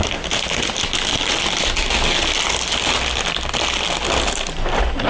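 A cereal box being opened by hand, its plastic inner bag crinkling and crackling as it is pulled open.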